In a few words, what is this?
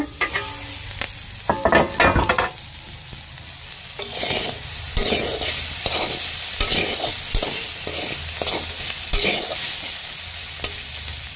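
frying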